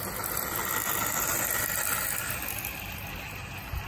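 HO scale model train running past on its track: a steady whirring and rolling noise that swells as the CP diesel locomotive passes close, then eases as the grain hopper cars follow. A single sharp click near the end.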